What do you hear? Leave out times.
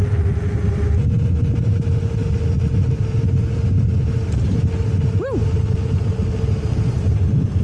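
Wind noise on the microphone and fat tyres running on wet pavement as the Engwe Engine Pro folding e-bike goes downhill at about 45 km/h, with a steady whine from its hub motor.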